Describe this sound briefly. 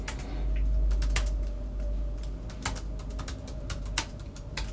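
Typing on a laptop keyboard: a continuous, irregular patter of key clicks over a low, steady hum.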